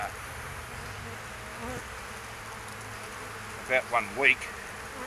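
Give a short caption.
A colony of feral honeybees humming steadily in an open Langstroth hive.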